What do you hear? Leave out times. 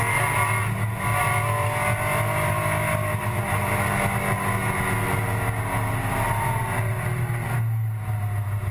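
Alfa Romeo 156 GTA's V6 race engine heard from inside the cabin at speed, its pitch rising and falling repeatedly as it revs up and shifts, over a steady low drone.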